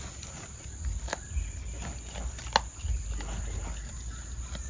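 Goats tearing at and chewing leafy awar-awar (Ficus septica) branches, with rustling leaves and stems and a few sharp snaps or clicks, the loudest a little past two seconds in.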